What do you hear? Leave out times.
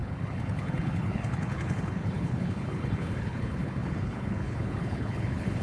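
Motorcycle and scooter engines running in light street traffic, heard from a moving vehicle.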